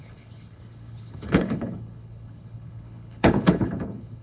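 Sharp knocks: one about one and a half seconds in, then a quick run of three near the end, over a low steady hum.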